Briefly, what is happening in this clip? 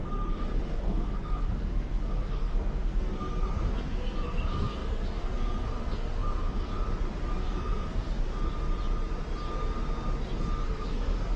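Steady traffic noise with a heavy low rumble, a faint wavering whine and scattered short high chirps over it.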